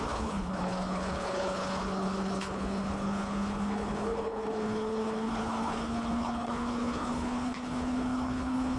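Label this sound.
race car engine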